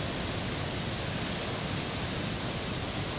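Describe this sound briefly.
The Great Falls of the Potomac River: whitewater rushing over rock ledges as a steady, unbroken wash of water noise.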